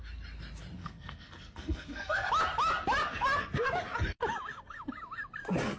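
A person laughing hard in a quick run of ha-ha bursts, starting about two seconds in and cut off suddenly a couple of seconds later.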